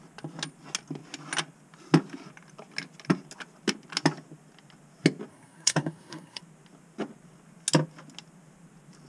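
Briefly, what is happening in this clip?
Irregular metallic clicks and clinks from a torque wrench being worked on a new knock sensor bolt, tightening it to 29 foot-pounds.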